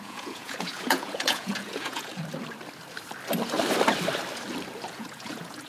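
Sea water sloshing and splashing against a small boat's hull, with a few short sharp splashes, loudest around three and a half seconds in.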